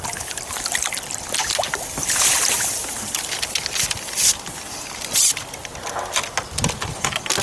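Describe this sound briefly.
Water splashing and sloshing in short sharp bursts as a hooked fish thrashes at the surface and is drawn into a landing net.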